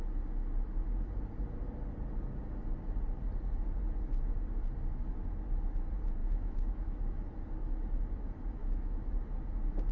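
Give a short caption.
Car driving along a city street: a steady low rumble of engine and road noise.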